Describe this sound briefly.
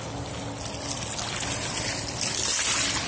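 River water lapping and splashing against a stony shore in small irregular waves, over a steady low drone from the engines of a passing river cruise ship.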